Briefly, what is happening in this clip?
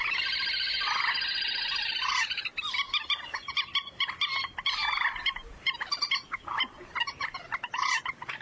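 Common moorhens calling: a dense series of short, harsh calls.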